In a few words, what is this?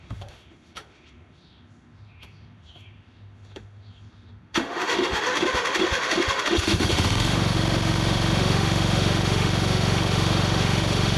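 lawn tractor engine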